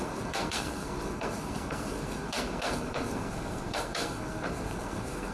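Chalk tapping and clicking against a blackboard as words are written by hand: a series of short, sharp clicks, several coming in quick pairs or threes.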